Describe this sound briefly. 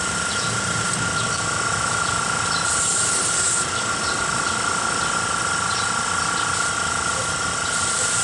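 Airbrush hissing as it sprays black paint.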